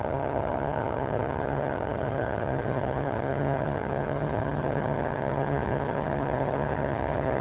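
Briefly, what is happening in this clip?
Santiago Metro Line 6 AS-14 train running at speed through a tunnel, heard from inside the car: a steady, even running noise of wheels on rail, echoing in the tunnel.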